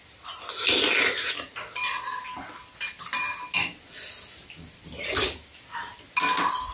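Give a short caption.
Metal spoons and chopsticks clinking and scraping against ceramic bowls and a metal tray while soup is eaten, in short irregular clicks, some with a brief metallic ring.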